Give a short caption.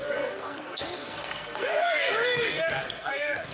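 Basketball shoes squeaking on a hardwood gym floor in many short, rising-and-falling chirps, with basketballs bouncing in a large echoing hall.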